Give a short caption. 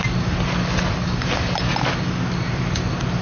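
A steady low hum with a few faint handling clicks.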